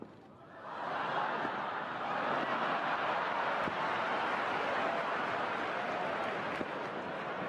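Tennis crowd applauding and cheering in reaction to a trick shot, starting about a second in and holding steady.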